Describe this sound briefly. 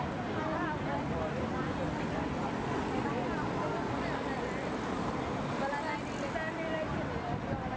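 Steady street ambience: road traffic running past, mixed with the chatter of many people's voices on a crowded pavement.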